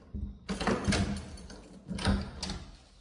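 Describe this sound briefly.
A door being closed and latched by hand: a handful of knocks and clunks from the door.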